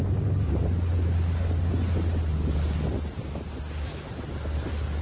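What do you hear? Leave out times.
Motorboat running fast across choppy water: wind buffeting the microphone over a steady low engine drone, with the rush and slap of water against the hull.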